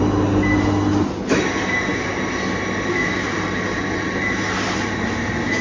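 Panasonic EP-MA103 massage chair at work: a steady motor hum stops a little over a second in, a sharp click follows, and then a fainter, even mechanical whir with a thin high tone continues.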